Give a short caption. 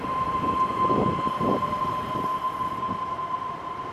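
TVZ-built electric commuter train moving past at close range.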